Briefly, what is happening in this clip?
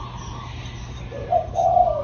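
A dove cooing: three short coos that rise and fall in pitch. A few light clicks come from the aluminium rack parts being handled.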